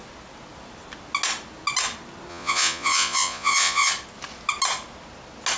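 Squeaker inside a plush dog toy being squeezed by a puppy's bite: about a dozen short, sharp squeaks in irregular clusters, starting about a second in.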